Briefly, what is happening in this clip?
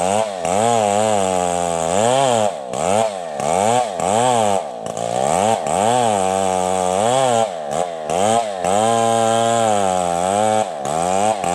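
STIHL chainsaw ripping lengthwise through coconut timber at full throttle.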